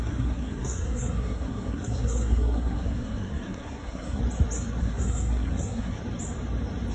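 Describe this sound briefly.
Wind buffeting the microphone in uneven gusts, with scattered short, high chirps over it.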